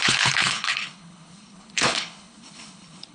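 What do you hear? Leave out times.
Pump-spray bottle of Distress Oxide ink spritzed onto a craft mat.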